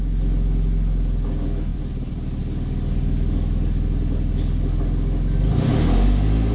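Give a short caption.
2009 Toyota Camry's 3.5-litre V6 running, heard from inside the cabin.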